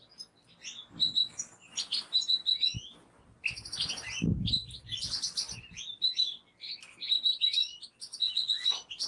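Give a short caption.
European goldfinch singing: a long, busy run of quick twittering and trilled phrases with a few rising notes.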